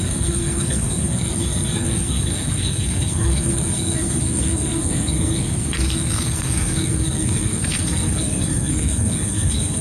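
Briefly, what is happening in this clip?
Steady high-pitched insect chorus buzzing throughout, over a low background rumble, with a few scattered short clicks.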